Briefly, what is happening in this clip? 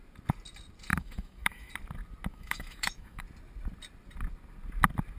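Irregular clicks and knocks from a wooden dog sled and its gear rattling as it is moved over snow.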